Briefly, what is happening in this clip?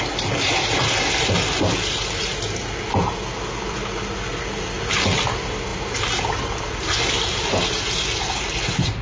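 Kitchen tap running into a sink while dishes are washed by hand, with cups and dishes clinking now and then.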